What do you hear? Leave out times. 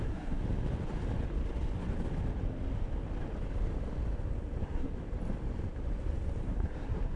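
Steady wind buffeting on the microphone while a Honda PCX scooter rides along at speed, its single-cylinder engine and tyre noise underneath.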